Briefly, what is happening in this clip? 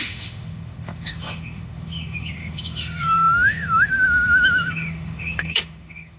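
Birds chirping.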